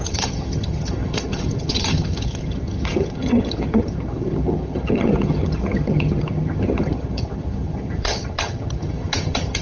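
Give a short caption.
Shells of hard-boiled eggs cracking and being picked off by hand: irregular small crackling clicks, with a few louder cracks late on.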